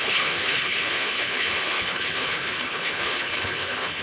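A Tefal Express Compact steam generator iron letting out one continuous, steady hiss of steam from its soleplate. It is being descaled with a 50-50 water and white vinegar mix, the steam blasting limescale out of the steam holes.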